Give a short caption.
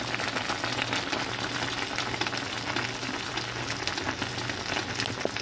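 Pot of catfish stew with sliced onions simmering in broth: a faint, steady bubbling crackle.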